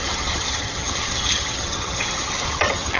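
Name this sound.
garden hose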